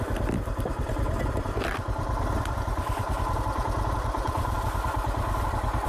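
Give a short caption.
Royal Enfield Himalayan's 411 cc single-cylinder engine running at low speed.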